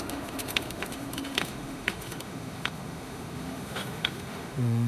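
Small metallic clicks and ticks of a hex key turning in the clamping screw of a Halder soft-face hammer's head as a replaceable insert is tightened back in. Near the end a man's voice starts a long, level hum.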